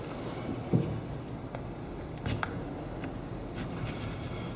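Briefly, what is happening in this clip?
Scattered small clicks, taps and scrapes of hand prying tools and an iPad 2 being handled on a heated aluminium screen-separator plate.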